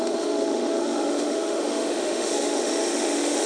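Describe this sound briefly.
Radio-controlled truck's electric drive motor and gearbox whining steadily as it hauls a loaded lowboy trailer.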